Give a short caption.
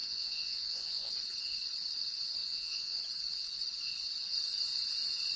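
Night-time chorus of crickets and other insects.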